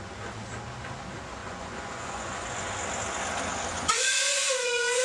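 1918 Aveling & Porter 5-ton steam tractor running along the road with a low rumble, then its steam whistle sounds about four seconds in: one loud, steady, shrill note, held to the end.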